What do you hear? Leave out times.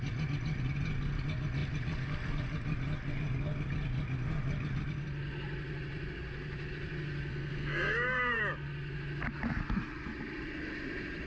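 Mercury 2.0-litre V6 two-stroke outboard running steadily at speed on a sport boat, with water rushing past the hull.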